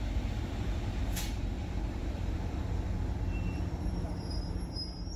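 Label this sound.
train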